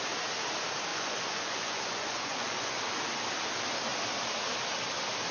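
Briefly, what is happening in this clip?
Mountain valley stream rushing over rocks and small cascades: a steady, even hiss of flowing water.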